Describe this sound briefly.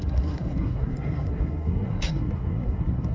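A cat eating from a stainless steel tray.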